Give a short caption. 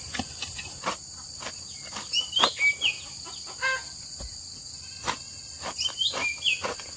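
Hand hoe chopping and scraping into dry clay soil in irregular strokes, over a steady high-pitched drone of insects.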